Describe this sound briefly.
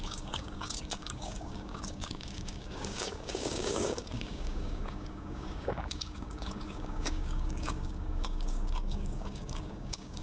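Close-miked eating of firm red jelly: biting and chewing with many small wet clicks and crackles.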